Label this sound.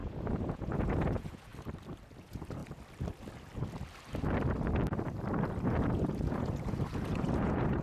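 wind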